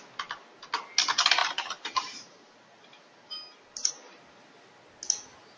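Typing on a computer keyboard, a quick run of keystrokes for about two and a half seconds, followed by three single mouse clicks spaced out over the rest of the time.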